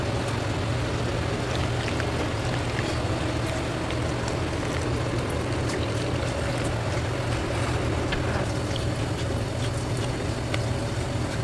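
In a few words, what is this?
mechanical hum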